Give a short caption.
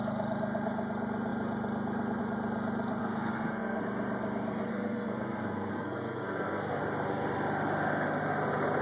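1990 Ford F-150's 4.9-litre (300 cubic inch) straight-six engine idling steadily in freezing weather shortly after a cold start, heard close to the exhaust pipe under the truck.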